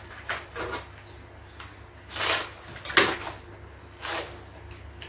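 White plastic courier mailer bag being handled and torn open by hand: a handful of short crinkling rustles and rips, the sharpest about three seconds in.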